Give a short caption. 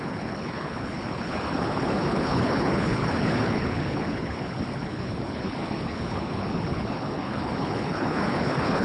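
Ocean surf.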